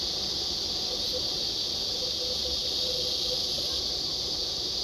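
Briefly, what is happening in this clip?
A steady, high-pitched chorus of insects shrilling without a break, with a faint lower hum and scattered low thumps beneath it.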